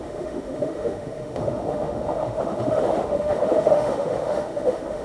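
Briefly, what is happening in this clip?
Muffled, steady gurgling water noise picked up underwater through a camera's waterproof housing, swelling and easing slowly.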